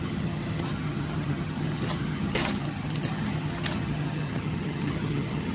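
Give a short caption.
Heavy diesel engine of road-paving machinery running steadily at a low, even pitch, with scattered short crackling clicks over it.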